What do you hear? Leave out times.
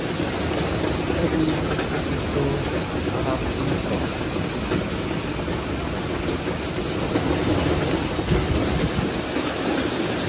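Typhoon rain falling steadily, an even continuous hiss.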